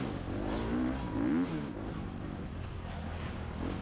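FX350 dirt bike's single-cylinder four-stroke engine revving up and down as it is ridden hard on the throttle, its pitch rising and falling several times in the first half, then holding steadier.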